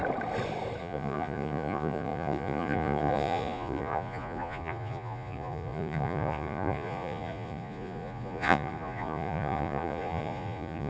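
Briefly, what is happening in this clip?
Underwater noise heard through a GoPro's waterproof housing: a steady rushing hiss with a low rumble and swells of bubbling from divers' exhaled air.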